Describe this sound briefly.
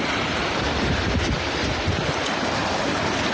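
Small surf breaking and washing up the sand in a steady rush that swells and eases.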